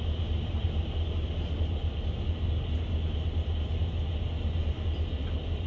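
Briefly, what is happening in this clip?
A motor yacht's inboard engines running slowly, a steady low rumble with a faint hiss over it.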